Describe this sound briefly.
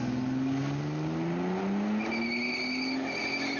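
Ford AU Falcon doing a burnout: the engine is held high in the revs while the rear tyres spin and squeal.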